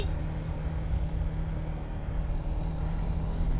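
Sport motorcycle engine running at a steady, even pace while riding, with wind noise rumbling on the microphone.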